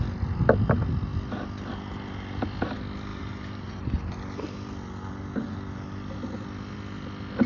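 A steady low engine hum, with a few short clicks scattered through it and the sharpest one near the end.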